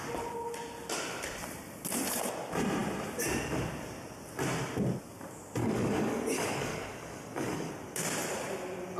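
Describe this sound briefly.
Parkour runner's feet landing and pushing off wooden jump boxes, floor pads and mini trampolines: an irregular run of thuds and slaps, each with a short echo.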